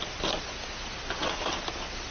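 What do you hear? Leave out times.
Newly lit campfire of split firewood crackling faintly, with about a dozen sharp pops and snaps at irregular intervals as the kindling catches.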